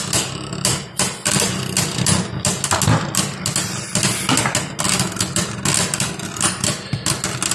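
Two Beyblade Burst spinning tops battling in a plastic stadium bowl. They give rapid, irregular clicking and clacking as they collide and rattle against each other and the stadium.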